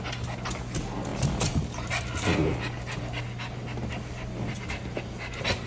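A small bully-breed dog panting, with scattered light clicks and a steady low hum underneath.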